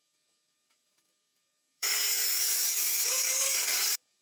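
Silence, then about two seconds in an electric angle grinder cuts into an iron pipe: a steady tone under a loud hiss for about two seconds, which stops abruptly. It is cutting a notch so the pipe can be bent.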